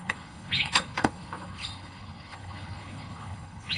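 Sharp metallic clicks and taps from hand tools working the cap bolt on a diesel injection pump as it is loosened, several in the first second and a half. Two short bird chirps and a faint low hum underneath.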